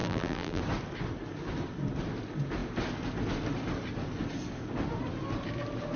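Interior of a 1920s Porto-built, Brill-design streetcar running along the track: a steady rumble with scattered clicks from the wheels on the rails. About five seconds in, a steady whine comes in and holds.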